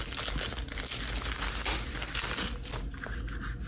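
Crinkling and rustling of a packaging wrapper handled and unwrapped by hand, with scattered sharper crackles, the loudest about halfway through.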